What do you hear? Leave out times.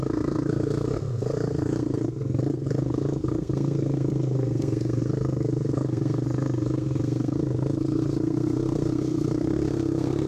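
Kawasaki KLX110 pit bike's single-cylinder engine running at a fairly steady speed while being ridden through brush.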